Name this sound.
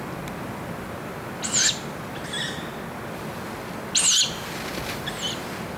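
bird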